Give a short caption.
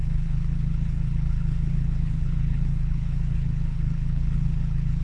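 Lotus Elise S2 engine idling steadily, a loud, even low exhaust hum heard right at the twin tailpipes.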